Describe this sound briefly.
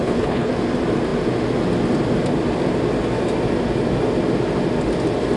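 Car driving, heard from inside the cabin.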